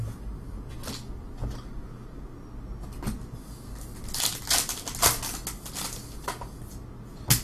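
Foil trading-card pack wrappers crinkling and tearing as packs are handled and opened, in a run of short irregular rustles that is busiest a little past the middle.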